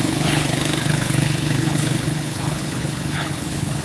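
A steady low motor hum, easing off slightly after about two seconds.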